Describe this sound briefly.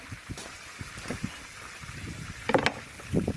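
Knife cutting raw potatoes into strips on a wooden cutting board: irregular taps and knocks of the blade on the board, with handling of the cut pieces, over a steady hiss of outdoor air.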